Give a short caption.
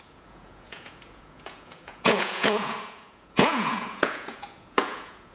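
Hand tools and loose metal parts clanking and rattling in four or five sharp bursts, with light ratchet clicks between them, as the exhaust manifold nuts are undone and taken off a car engine.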